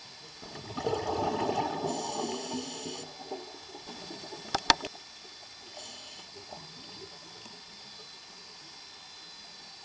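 Scuba diver exhaling through a regulator: a rush of bubbling water starts about half a second in and lasts a couple of seconds, followed by a few sharp clicks near the middle.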